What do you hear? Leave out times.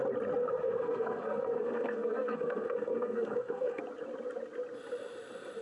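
Scuba diver breathing through a regulator underwater.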